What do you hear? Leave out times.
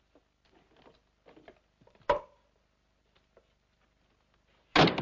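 Small objects being handled.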